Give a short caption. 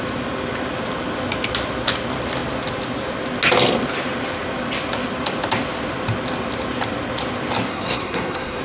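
Plastic clips of an HP 245 G8 laptop's bottom cover clicking into place as fingers press along its edge: scattered sharp clicks.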